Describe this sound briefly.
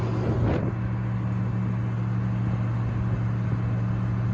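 Oliver 1750 tractor engine running steadily at road speed, heard from the operator's seat.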